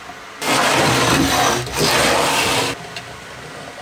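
Plastic wood-glue bottle squeezed along the edge of an OSB drawer frame, with glue and air squirting from the nozzle in two noisy bursts of about a second each, starting about half a second in.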